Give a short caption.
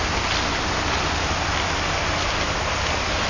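Water jets of an illuminated fountain shooting up and splashing back into the pool, a steady rushing patter, with a constant low rumble underneath.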